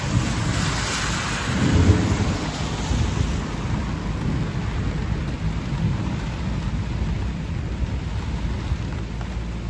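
Thunder rolling in a long low rumble with rain hissing, swelling louder about one and a half seconds in.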